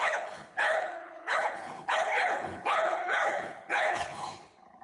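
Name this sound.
dog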